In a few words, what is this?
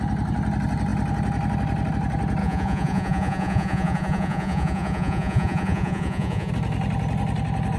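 engine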